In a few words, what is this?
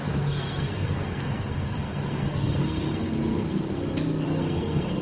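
rumble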